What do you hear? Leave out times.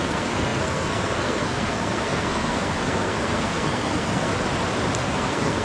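Steady rain, a continuous even hiss with a few faint ticks.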